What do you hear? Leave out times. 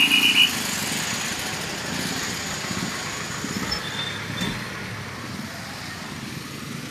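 Road traffic edging past at close range.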